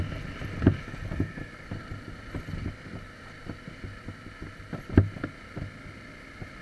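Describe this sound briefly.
Dirt bike ridden over a rocky gravel track: the engine runs steadily under a string of knocks and clunks as the wheels and suspension hit stones.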